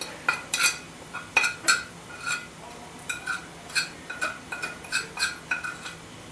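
Metal spoon scraping and tapping against a ceramic plate: a run of irregular clinks and scrapes, a few a second, each with a short bright ring, as spices are scraped off the plate into a dish.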